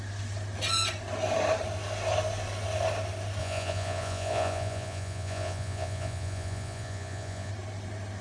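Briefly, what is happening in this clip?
Electric potter's wheel running with a steady low motor hum.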